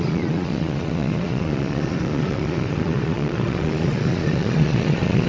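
A steady low engine rumble from a motor vehicle, growing louder near the end, with one faint high chirp just after the start.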